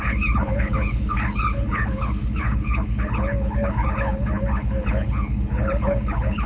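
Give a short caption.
A pack of hounds baying as they run a coyote's trail: many short, overlapping calls in quick succession, with no let-up. Under them, a truck's engine idles with a steady low hum.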